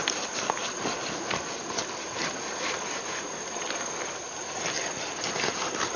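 A large knife cutting into a whole jackfruit, its blade crunching and clicking through the spiky rind and fibrous flesh in many quick, irregular strokes.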